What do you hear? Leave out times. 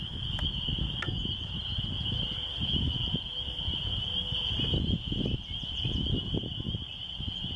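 A dense chorus of spring peepers, many high peeps overlapping into one steady shrill band, with a low wind rumble on the microphone.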